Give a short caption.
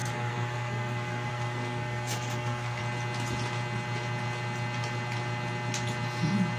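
Steady electrical hum, with a few faint clicks and handling noises over it.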